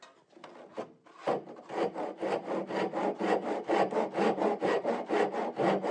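Handsaw cutting through the end of a wooden chine, trimming it to the angle of the transom with the transom as a guide. A few short starting strokes give way, about one and a half seconds in, to quick, even back-and-forth strokes of about five a second.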